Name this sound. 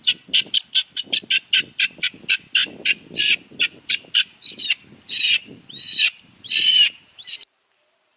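guinea fowl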